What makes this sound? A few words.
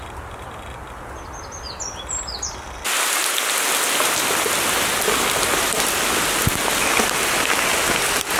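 rain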